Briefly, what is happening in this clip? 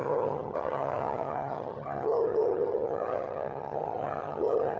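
Many shelter dogs in kennel runs barking and yipping over one another without a break.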